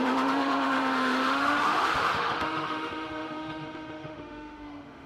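BMW 3 Series convertible making a wheelspin launch. The engine is held high in the revs while the rear tyres spin and screech, and the sound fades over the last couple of seconds as the car pulls away.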